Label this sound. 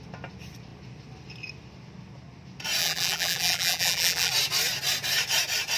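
sharpening stone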